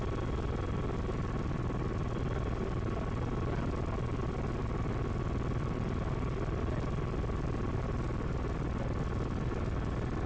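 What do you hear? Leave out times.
Helicopter in flight heard from inside the cabin: a steady low rumble of rotor and engine with a few steady high whining tones over it.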